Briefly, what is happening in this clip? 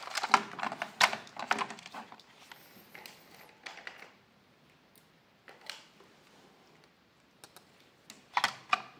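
Hard plastic toy being handled: irregular clicks, knocks and rattles as a toy skateboard with its Spider-Man figure is turned over, the figure taken off and the battery compartment opened.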